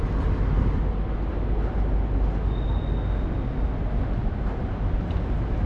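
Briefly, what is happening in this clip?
Outdoor city background noise: a steady low rumble with no single event standing out.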